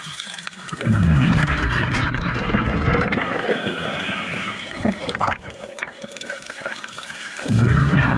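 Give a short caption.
Scuba diver breathing through a regulator underwater.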